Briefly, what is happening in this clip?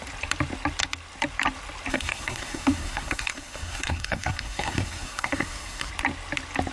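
Fast-flowing river in spate rushing over rocks, heard up close, with many sharp, irregular splashes breaking through the steady rush.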